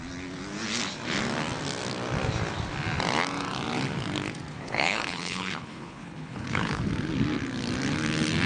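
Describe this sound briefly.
Several motocross dirt bikes racing around the track, their engines revving up and down in overlapping rises and falls.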